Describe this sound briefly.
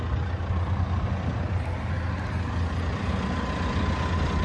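Hitachi ZX160LC-6N excavator's diesel engine idling steadily.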